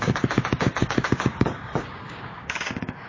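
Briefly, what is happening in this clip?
Machine-gun fire in repeated bursts of rapid shots with short pauses between them.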